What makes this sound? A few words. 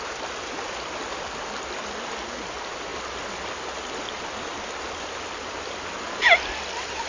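river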